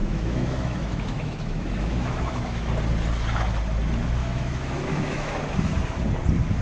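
Jeep Wrangler engine running steadily as it drives along a dirt trail, under a constant rushing noise of wind and nearby brush on a microphone mounted outside the vehicle.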